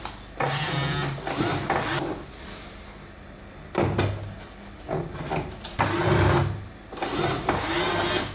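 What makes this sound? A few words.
3D printer motor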